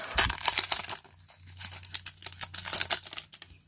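Foil Pokémon TCG booster pack wrapper crinkling and tearing in the hands as the pack is opened. The crackling is loudest in the first second, then thins to quieter, scattered rustles.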